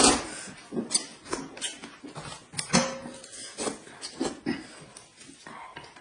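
Noodles being slurped loudly, one big slurp at the start, followed by a string of shorter wet slurps and chewing sounds.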